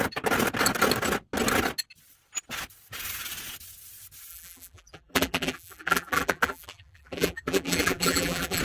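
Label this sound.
metal scraping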